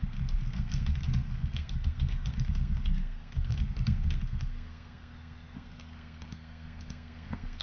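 Typing on a computer keyboard: a quick run of key clicks for about five seconds, then only a few isolated clicks near the end.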